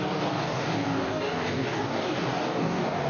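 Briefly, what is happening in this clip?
A pack of IMCA Modified dirt-track race cars running hard around the oval. Their V8 engines blend into one loud, steady drone, with the pitch wavering up and down as the cars go through the turns.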